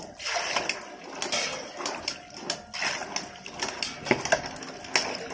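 Hands washing peeled potato pieces in a steel bowl of water: irregular splashing and sloshing, with many small knocks of potato against the bowl.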